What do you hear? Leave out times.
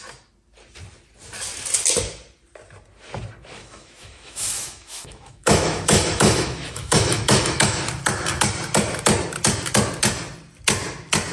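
Carpet-fitting tools at work on a runner over wooden stairs.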